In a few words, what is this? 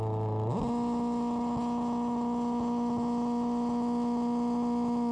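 rally car engine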